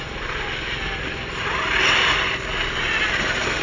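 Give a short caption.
Radio-controlled cars running past, a whirring, hissing sound that rises and falls as they come close and move away.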